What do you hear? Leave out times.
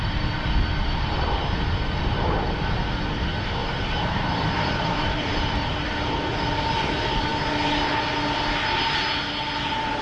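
Twin jet engines of a Boeing 767 turning at low power as the airliner taxis, a steady engine hum with several held tones over a rushing noise.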